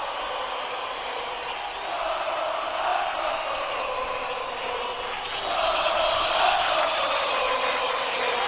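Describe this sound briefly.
Football stadium crowd chanting in unison.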